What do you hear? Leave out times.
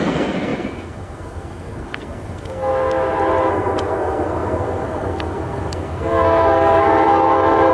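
Freight cars (tank cars and covered hoppers) rolling past close by.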